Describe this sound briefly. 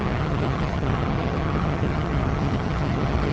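Many diesel excavators and dump trucks running across an earthworks site at once, blending into a steady engine din.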